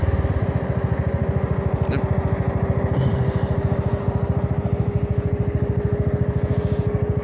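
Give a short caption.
Honda Forza 300 scooter's single-cylinder four-stroke engine idling through an aftermarket exhaust freshly repacked with glass wool.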